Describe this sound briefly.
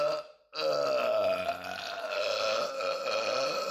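A man burping deliberately, a string of loud, deep burps separated by short pauses: several short ones.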